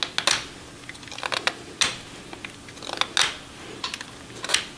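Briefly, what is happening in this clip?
Pocketknife blade cutting chips from a bark-covered linden twig.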